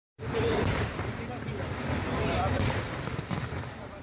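Aerial fireworks shells bursting with sharp bangs over a steady noisy background: one about a second in, the loudest just before three seconds, and a third half a second after that.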